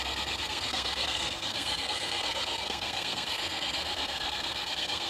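SB7 spirit box sweeping through radio stations: a steady hiss of static over a low rumble, with no voices breaking through.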